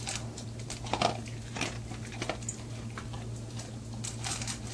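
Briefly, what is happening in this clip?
A large dog eating dry kibble from a stainless steel bowl: irregular crunching and chewing, with clinks of kibble and muzzle against the metal bowl.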